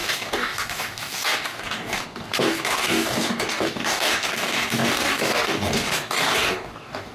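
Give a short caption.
Shiny foil-lined toy packet crinkling and tearing as it is pulled open by hand.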